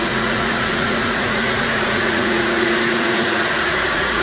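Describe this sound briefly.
A steady mechanical hum: an even rushing noise with two low steady tones underneath.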